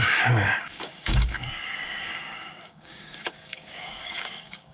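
Engine wiring-harness connectors being unplugged and handled under the hood: a short falling squeak at the start, a sharp knock about a second in, then light clicks and rustling.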